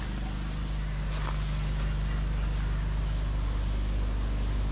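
A steady machine hum under a rushing hiss, with one sharp click about one and a half seconds in.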